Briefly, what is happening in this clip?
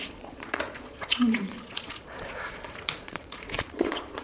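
Close-miked eating of crispy fried chicken wings: many short, sharp crunches from bites, with chewing and mouth sounds in between.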